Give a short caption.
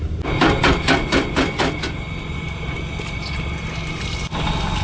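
Cooking clatter at a two-burner propane camp stove: scattered taps and clinks of utensils against a skillet and pot while eggs are fried.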